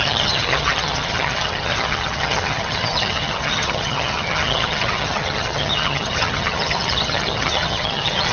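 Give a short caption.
Steady trickle of running stream water, with scattered faint high chirps.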